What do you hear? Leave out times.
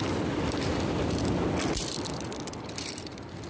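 Footsteps on a beach of smooth pebbles, the stones crunching and clacking in irregular sharp clicks.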